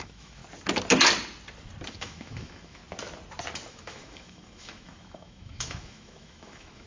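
A door shutting with a clack about a second in, amid scattered footsteps and small knocks.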